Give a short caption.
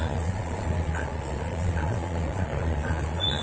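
Rebuilt Otis traction elevator car riding upward.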